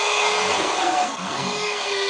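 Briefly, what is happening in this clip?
Electric hand drill boring into an aluminium part.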